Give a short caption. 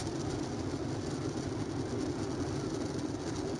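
Cabin noise of a Boeing 737-800 with its CFM56 jet engines at takeoff power, heard from inside the passenger cabin.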